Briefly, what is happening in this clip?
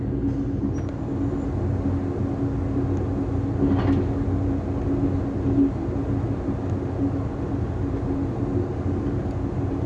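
Amtrak Coast Starlight passenger train running along the track, heard from its rear car: a steady rumble of wheels on rails under a constant low hum, with a few light clicks from the rail joints.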